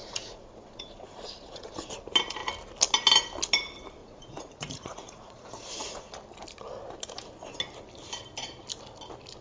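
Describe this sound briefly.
Metal forks and spoons clinking and scraping on plates as two people eat noodles, with chewing.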